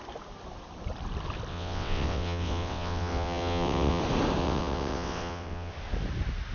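Small ocean waves breaking and washing up the sand at the waterline, swelling loudest midway as a wave comes in and spreads, with wind buffeting the microphone.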